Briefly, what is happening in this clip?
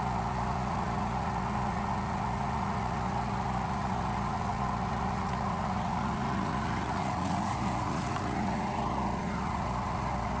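Troy-Bilt push lawn mower's small single-cylinder engine running steadily under load while its blade cuts grass.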